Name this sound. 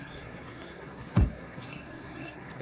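thump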